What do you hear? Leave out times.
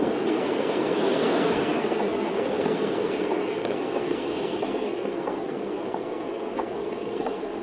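Cabin noise of a shuttle bus driving on a wet road: a steady engine and tyre rumble.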